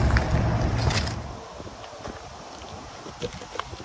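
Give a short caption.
Footsteps on a rocky dirt trail: irregular crunches and scuffs of stone and grit underfoot over a low rumble.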